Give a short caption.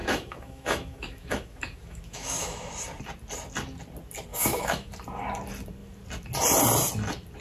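Close-up sounds of a person eating instant ramen noodles: steady small chewing and wet mouth clicks, with a few longer slurps of noodles.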